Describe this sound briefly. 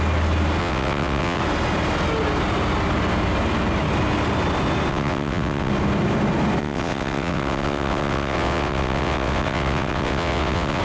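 Steady highway traffic noise, with a heavy engine idling close by in a low, steady hum.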